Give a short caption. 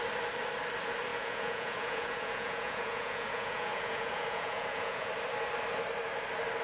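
A CFR class 060-EA1 electric locomotive hauling a passenger train passes close by with a steady hum made of several held tones. After the locomotive has gone by, the passenger coaches roll past, their wheels clicking repeatedly over the rail joints.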